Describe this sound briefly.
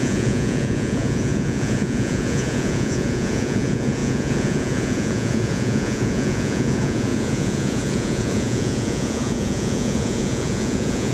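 Cabin noise of a McDonnell Douglas DC-9-40 climbing out just after takeoff: its rear-mounted Pratt & Whitney JT8D turbofans at climb power give a loud, steady roar with a low hum.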